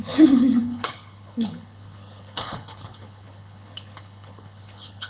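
Metal spoons scraping and clinking against a stainless-steel pot as a thick chocolate mass is scooped out, with a louder scrape near the start and several sharp clicks.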